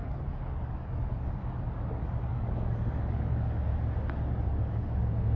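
Steady rumble of distant road traffic, a low hum with a wash of tyre noise over it, with one short click about four seconds in.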